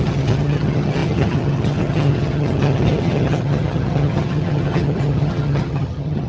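Toy train running along its track, heard from on board an open coach: a steady low rumble with repeated wheel clicks over the rail joints.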